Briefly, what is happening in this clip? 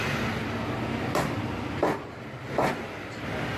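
Cleaver chopping through raw chicken onto a cutting board.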